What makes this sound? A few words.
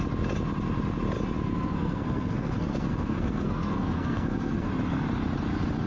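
dirt bike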